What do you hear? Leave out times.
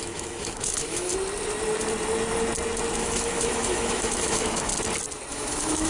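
Electric go-kart running down a paved street: the drive motor whines over a steady rumble of tyres and wind.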